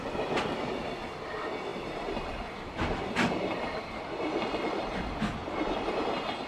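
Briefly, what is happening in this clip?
Long freight container train rolling past at close range: a steady rumble of Koki container wagons with clickety-clack of wheels over rail joints and occasional sharper clanks.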